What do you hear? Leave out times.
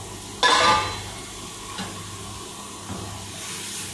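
Chicken pieces sizzling faintly in a nonstick frying pan.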